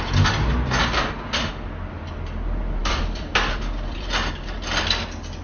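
Short scrapes and clatters of things being handled in a kitchen, several quick bursts in three clusters over a low steady hum.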